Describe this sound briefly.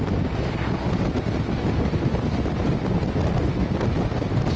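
Steady rush of wind buffeting the microphone, with road noise from a vehicle driving at speed alongside the train.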